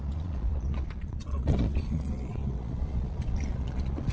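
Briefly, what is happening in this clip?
Steady low rumble of a car with scattered clicks and rattles.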